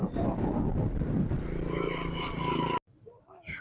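Wind buffeting and road noise from vehicles travelling along a highway, with a steady engine drone joining in the second half; the sound cuts off abruptly about three seconds in.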